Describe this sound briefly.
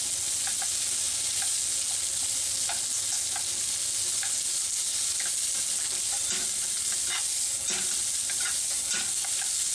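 Sliced onions sizzling as they stir-fry in a nonstick frying pan, with a steady hiss and the wooden spatula scraping and clicking against the pan now and then.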